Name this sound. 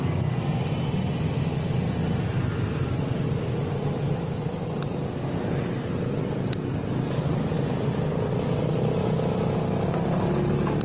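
vehicle engine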